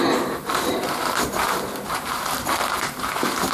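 Bare feet shifting and treading on a Pranamat-type acupressure mat of spiked plastic rosettes: faint, irregular rustling with a few small clicks.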